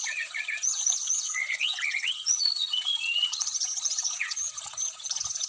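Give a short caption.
Brown-chested jungle flycatcher singing a fast, unbroken run of short chirps, trills and whistled slides, over trickling stream water.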